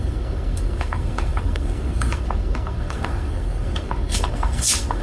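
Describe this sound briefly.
Flat iron being clamped and drawn through thick, curly hair: light, irregular clicks, many in pairs.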